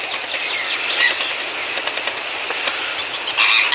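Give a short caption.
Flock of flamingos calling: a constant goose-like honking and chatter from many birds at once.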